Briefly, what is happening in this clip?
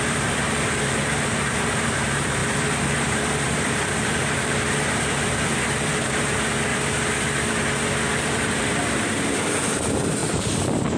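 Speedboat engine running at speed, with wind buffeting the microphone and water rushing past the hull.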